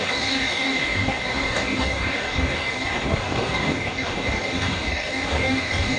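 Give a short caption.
Livestock wagons of a freight cattle train rolling past close by, their wheels running on the rails with a steady high-pitched squeal over a low rumble.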